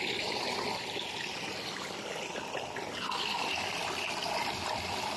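Small stream of water pouring out of a stone culvert and splashing over rocks, a steady trickling.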